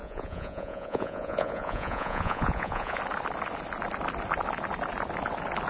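A large pot of rice boiling hard over a wood fire: a dense bubbling crackle of many small pops, a little louder from about half a second in.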